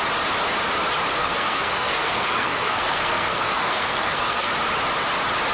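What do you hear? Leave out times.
Heavy rain falling: a loud, steady, dense hiss.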